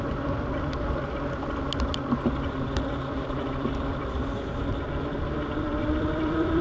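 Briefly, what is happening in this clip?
Bicycle rolling along a paved trail, with a low rumble and a humming tone.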